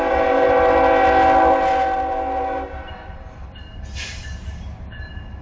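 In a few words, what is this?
train horn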